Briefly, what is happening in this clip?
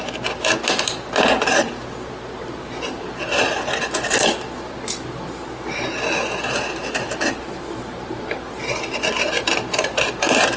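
Hand chisel paring walnut, a series of short slicing strokes that each lift a curled shaving, with a few sharper clicks of the blade on the wood.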